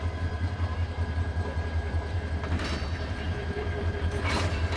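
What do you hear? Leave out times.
Diesel locomotive engine idling with a steady low throb while the locomotive is turned on a rail turntable.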